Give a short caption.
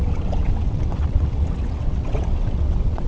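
Wind rumbling steadily on the microphone, with a few faint scattered clicks.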